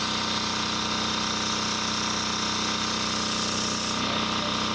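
Shark SG-7500S diesel generator running steadily at a constant speed. It starts again now that its corroded starter solenoid has been cleaned.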